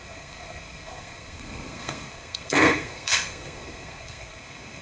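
Ganzo carbon-fibre folding knife being snapped open: two sharp clicks about half a second apart, the first the louder, as the blade swings out and locks.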